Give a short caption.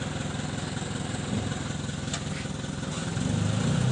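A small dump truck's engine idling.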